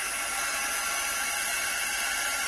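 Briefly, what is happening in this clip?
Small handheld craft heat gun running steadily, blowing hot air to dry decoupage medium on napkin-covered paper: a constant blowing hiss with a thin, steady whine.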